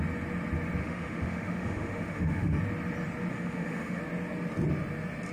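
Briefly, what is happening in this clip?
Tool-room milling machine running.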